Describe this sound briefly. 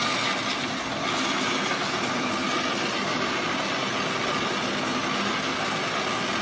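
Tyre-cutting machine running steadily, its motor humming as a large tyre is turned against its cutter.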